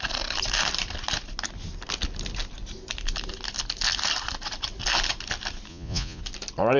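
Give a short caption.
Crinkly foil wrapper of a basketball trading-card pack being torn open and crumpled by hand: irregular crackling and tearing, with scattered sharper crinkles.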